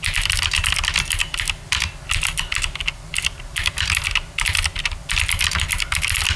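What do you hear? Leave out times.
Fast touch-typing on an HMC C386SX mechanical keyboard with vintage Cherry MX Blue switches under original Cherry doubleshot keycaps.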